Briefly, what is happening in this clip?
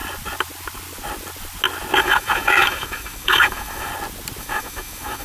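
Irregular scraping and rubbing handling noise, with scattered clicks, from clothing and harness straps brushing against a harness-mounted action camera.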